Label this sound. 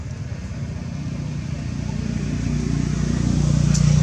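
engine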